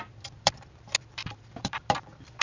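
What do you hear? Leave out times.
Small 3D-printed plastic parts being pried and popped off a Prusa i3 MK2 printer's heat bed with a blade: a run of sharp clicks and taps.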